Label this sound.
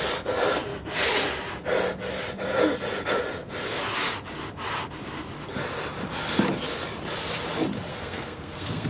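breathing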